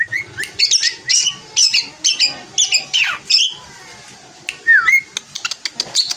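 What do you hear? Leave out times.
Young drongo singing: fast bursts of sharp chattering notes with runs of short falling whistles, broken by brief pauses.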